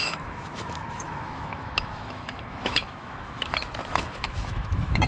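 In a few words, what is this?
metal hardware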